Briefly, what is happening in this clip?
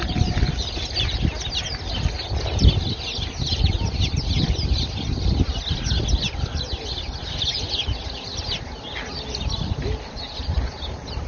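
A flock of house sparrows chirping without pause, many short, high chirps overlapping one another.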